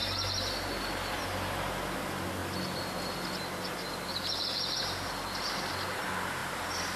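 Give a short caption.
Dawn birdsong.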